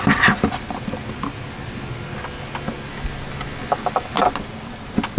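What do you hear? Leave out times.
Small clicks, taps and scrapes from handling a 12V water pump's plastic housing and probing into its pump head with a thin metal tool.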